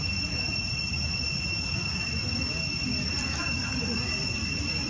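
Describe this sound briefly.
Insect chorus: a steady high-pitched drone of two even tones over a low rumble of background noise.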